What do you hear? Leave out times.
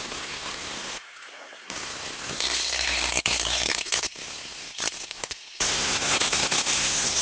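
Electric arc welding crackling and hissing in several runs, with short breaks where the arc is struck off.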